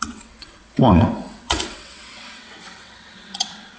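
A few sharp, isolated clicks from a computer keyboard and mouse, the loudest a little under two seconds in and fainter ones near the start and the end.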